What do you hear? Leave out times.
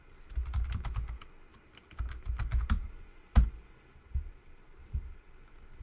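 Computer keyboard typing in short runs of keystrokes, three quick bursts.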